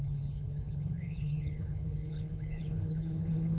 Carrer de les Eres, Masriudoms, Tarragona, Spain - Masriudoms Sant Jaume Birds
Recorded with a pair of DPA 4060s into a Marantz PMD661